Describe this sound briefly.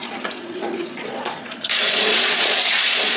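Water running and splashing into a stainless steel kitchen sink in several spells, poured over a polyethylene cutting board to rinse it with hot water.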